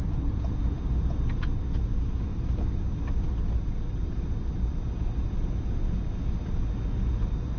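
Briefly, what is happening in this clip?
Steady low rumble of a campervan's engine and tyre noise heard inside the cab at motorway speed.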